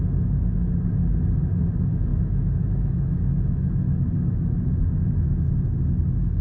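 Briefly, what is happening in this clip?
Inside the cabin of a moving 2012 BMW 116i F20: steady low rumble of its 1.6-litre turbocharged four-cylinder engine and the tyres on the road while cruising.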